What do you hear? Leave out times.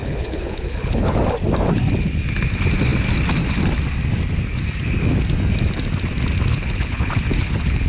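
Scott Ransom enduro mountain bike descending a bumpy dirt trail: heavy wind noise on the microphone over the rumble of the tyres, with frequent knocks and rattles from the bike over the bumps and a steady high whine throughout.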